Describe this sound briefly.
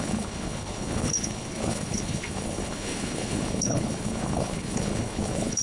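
Calico cat purring faintly, a steady low rumble, while suckling her own tail. Scattered soft clicks and small rustles sound over it.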